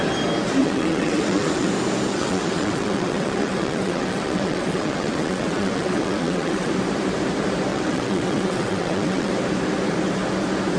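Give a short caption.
New York City Subway R62 train running past along the station track: a continuous rumble of steel wheels on the rails under a steady low hum.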